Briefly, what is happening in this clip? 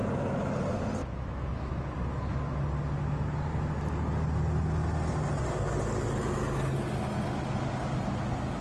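Street traffic with trams and road vehicles passing, a continuous rumble of running gear and motors.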